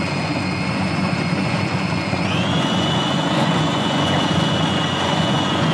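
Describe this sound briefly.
A 450 W Siemens food processor running at full power, grinding partly frozen pork into paste.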